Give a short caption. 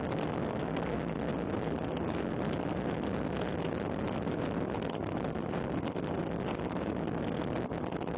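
Wind rushing over the camera microphone on a bicycle descending at speed: a loud, steady rumbling noise.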